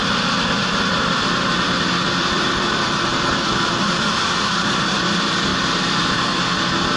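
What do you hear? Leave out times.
Pressure washer running steadily: an even engine drone with hiss and no let-up.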